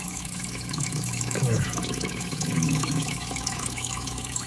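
Water sloshing and trickling in a small turtle tank as a hand moves through the water and gravel, over the steady low hum of the tank's filter.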